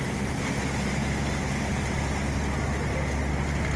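Steady engine and road noise heard from inside a moving vehicle, with a strong low rumble under an even hiss.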